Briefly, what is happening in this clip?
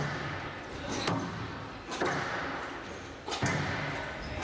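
Squash rally.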